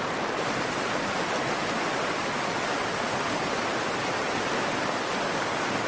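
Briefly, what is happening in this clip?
A stream running over riffles: a steady, even rush of water.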